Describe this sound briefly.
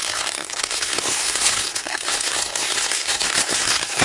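Clear plastic packaging bag crinkling and crackling as hands pull and tear it open.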